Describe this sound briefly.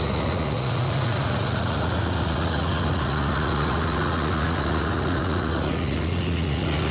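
BNSF diesel freight locomotives passing close by, their engines running loud and steady with a deep rumble.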